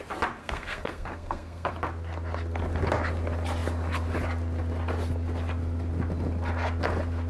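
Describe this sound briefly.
A cardboard product box being handled and opened on a tabletop: taps, knocks, scraping and sliding of cardboard as the box is turned over and the inner tray is worked out.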